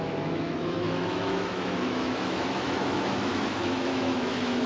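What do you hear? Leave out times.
A pack of stock cars racing at speed on a short oval, many engines running together.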